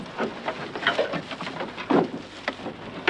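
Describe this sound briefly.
Irregular rustling, scraping and light knocks of people clambering through a thatched roof into a dark room.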